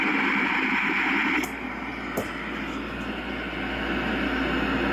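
Speaker of a 1978 Hitachi solid-state colour portable TV hissing with loud static as the set is switched on with no station tuned. The hiss drops sharply about one and a half seconds in and continues more quietly, with a faint click shortly after.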